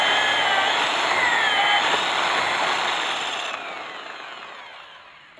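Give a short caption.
DeWalt DW580EK diamond core drill cutting dry into a stone slab, a loud grinding whine whose pitch sags and jumps back up several times as it cuts.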